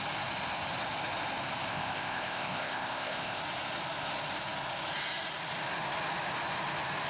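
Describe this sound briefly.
Airbus A319 jet engine running close by: a loud, steady rush with a high whine on top.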